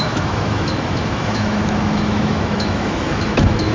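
A 2015 Buick LaCrosse's 3.6-litre V6 idling steadily after a remote start, with a single thud of a car door shutting about three and a half seconds in.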